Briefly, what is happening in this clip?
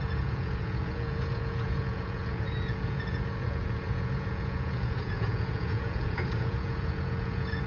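John Deere 6155R tractor's six-cylinder diesel running steadily, with a steady whine above the engine note.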